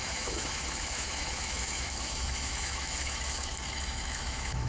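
Steady hiss of a camp stove burner under a hot frying pan, with raw meat sizzling as it goes into the pan. Near the end the hiss drops a little and a low hum comes in.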